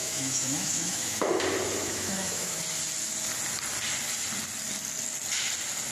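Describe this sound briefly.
Steady hiss of running water in a toilet bowl.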